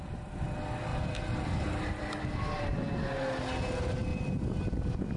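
Electric radio-controlled model airplane (Seagull Models Shoestring) flying past, its motor and propeller a thin steady whine that slides down in pitch about two and a half to three and a half seconds in. A low rumble runs underneath.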